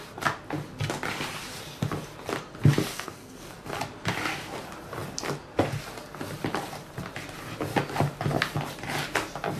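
Hands kneading crumbly cookie dough in a plastic bowl: irregular squishing and crumbling, with soft knocks and scrapes throughout.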